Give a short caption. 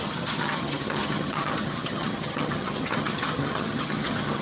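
Hailstorm: a dense, steady clatter of hail with many irregular sharp hailstone strikes on hard surfaces close by.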